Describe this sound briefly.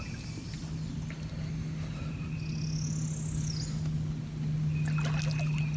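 Water sloshing and trickling around a person wading chest-deep in a river, over a steady low hum that slowly grows louder.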